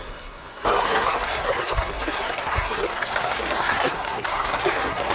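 Fast, shallow river water rushing and gurgling over stones close by. It starts suddenly and loud about half a second in, after a faint steady hiss.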